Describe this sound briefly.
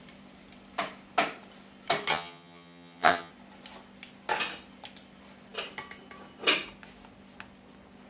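Metal kitchen tongs clicking and clinking against bowls and a plastic tub as chicken pieces are picked up and dropped into flour: about a dozen sharp, irregular knocks.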